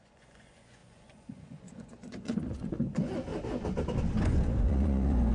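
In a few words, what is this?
car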